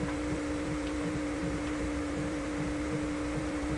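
A steady, even hum at one low pitch with a faint higher tone above it, over light background hiss.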